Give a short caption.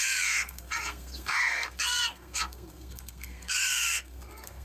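A flock of house crows cawing as they squabble over food, harsh calls coming in bunches of several at a time, some overlapping, with short lulls between.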